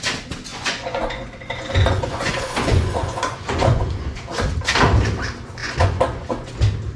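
Low thumps about once a second, with creaks, knocks and metal rattles, as a man bounces his weight on an off-road race car's chassis and suspension to shake the engine loose while it hangs from an engine hoist.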